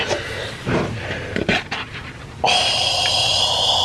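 A lid pried off a large paper bucket of chili: several short clicks and scrapes, then a long steady breathy exhale starting about two and a half seconds in.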